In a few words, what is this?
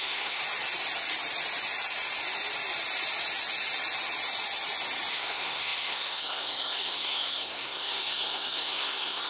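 hiss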